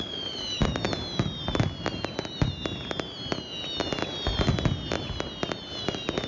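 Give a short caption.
Aerial fireworks display starting suddenly: a dense, continuous barrage of bangs and crackle.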